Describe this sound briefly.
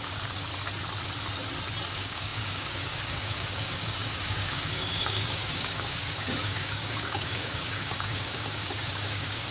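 Coconut karanji deep-frying in hot oil in a kadai on a low flame: a steady, even sizzling hiss of oil bubbling around the pastries.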